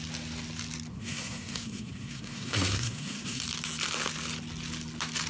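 Bubble wrap crinkling as it is handled and pulled open. It gets louder about halfway through, with sharp crackles near the end.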